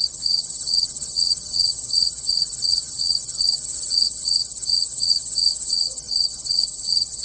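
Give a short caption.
Insect chorus from the grass.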